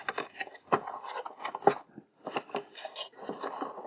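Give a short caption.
Cardboard and plastic toy packaging being handled and opened.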